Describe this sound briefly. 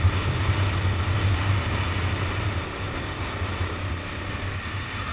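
Go-kart engine running steadily through a lap, heard through an onboard camera as a low drone under a constant hiss, with no clear revving up or down.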